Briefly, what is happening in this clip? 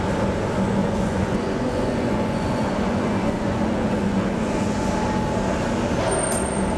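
Steady industrial din of a car-body assembly line: machinery noise with a constant low drone and a few faint clicks.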